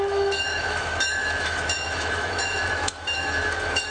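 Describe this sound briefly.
New York, Susquehanna & Western freight train approaching and passing with its diesel locomotive running, growing louder.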